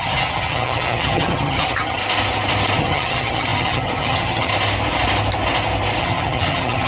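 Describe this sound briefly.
An engine idling steadily, a low even hum.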